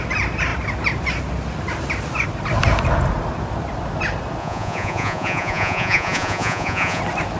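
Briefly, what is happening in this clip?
A flock of birds calling faintly: many short, rapid calls in two spells.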